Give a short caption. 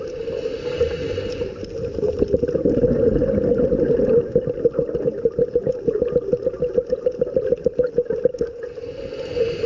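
Scuba diver breathing through a regulator underwater.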